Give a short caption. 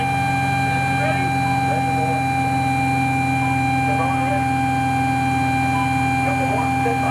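Inside the turret of an M109A6 Paladin, the vehicle's running machinery keeps up a steady hum and whine.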